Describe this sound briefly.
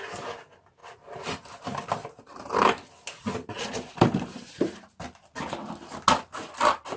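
Corrugated cardboard being handled: irregular rubbing, scraping and crunching.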